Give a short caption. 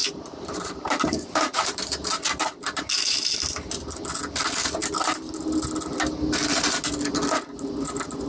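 Steel plate, machined angle-iron pieces and small fixings being handled and fitted together on a steel workbench: irregular metallic clinks, taps and clatter.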